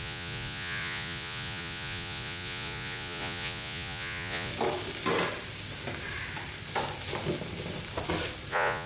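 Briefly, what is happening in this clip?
Corn kernels sizzling steadily in a hot non-stick frying pan, the sizzle slowly fading.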